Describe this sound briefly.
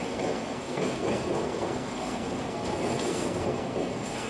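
A 485-series electric train running at speed, heard inside the carriage: a steady rumble of steel wheels on the rails with irregular clicks over rail joints.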